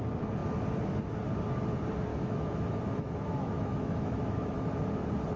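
Airliner cabin noise in flight: a steady roar of engines and rushing air, with a steady hum running through it.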